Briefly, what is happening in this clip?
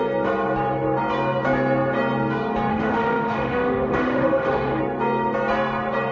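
Church bells swung full-circle, several ringing together from a four-bell peal tuned to a Westminster chord, the largest a bronze bell of about 1.9 tonnes in C♯. The strokes overlap without pause, each one ringing on under the next.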